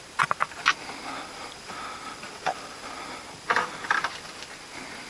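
Three sharp clicks in quick succession about half a second in, followed by a few faint taps and rustles.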